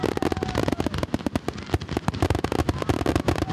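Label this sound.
fireworks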